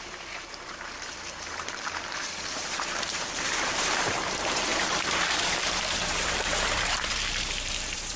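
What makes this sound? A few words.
rain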